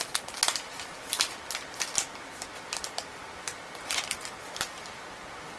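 Paper toy bank notes being handled and sorted on a tabletop: a scatter of short, crisp rustles and light taps at an irregular pace.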